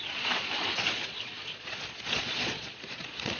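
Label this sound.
foliage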